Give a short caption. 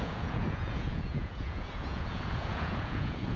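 Wind buffeting the microphone over small waves lapping along a pebble shoreline, a steady noisy rush with a heavy low rumble.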